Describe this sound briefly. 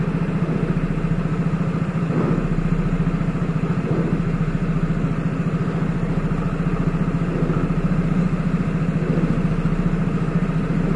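Kart engine idling steadily.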